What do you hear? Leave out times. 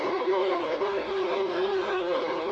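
Desktop CNC router running: the Kress spindle motor spins at a steady high speed while the axes move and the bit cuts a pattern into laminated chipboard.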